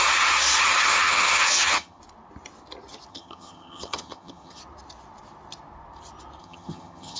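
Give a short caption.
Fengda starter airbrush spraying paint in three hissing bursts.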